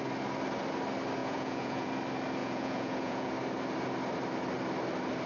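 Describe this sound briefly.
Cessna TU206G's turbocharged six-cylinder engine and propeller at takeoff power, heard inside the cabin: a loud, steady drone with a steady hum over it.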